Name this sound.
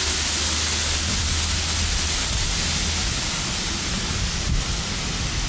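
ambient noise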